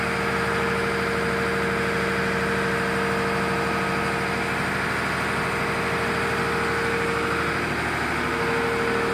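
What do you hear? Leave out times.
A tug's large inline multi-cylinder marine diesel engine idling steadily with a loud, even hum, heard up close inside the engine room.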